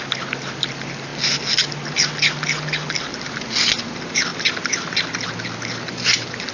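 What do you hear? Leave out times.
Common brushtail possum chewing fruit close to the microphone: irregular crunching clicks, several coming in quick clusters, over a faint low steady hum.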